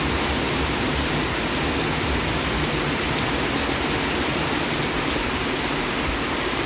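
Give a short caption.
Steady rain falling during a thunderstorm.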